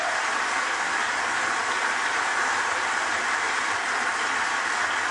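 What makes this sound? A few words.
applause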